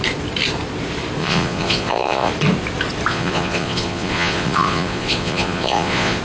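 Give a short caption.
A whole raw chicken handled and pressed down by hand in a stainless steel pressure cooker pot of broth: soft wet squishes with scattered light clicks and knocks.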